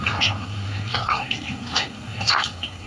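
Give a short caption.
A spoon stirring soaked chickpeas, cut onions and water in a pressure cooker.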